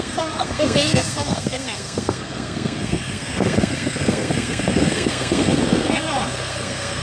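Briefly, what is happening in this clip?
A woman's voice in snatches, words not made out, over steady road and vehicle noise.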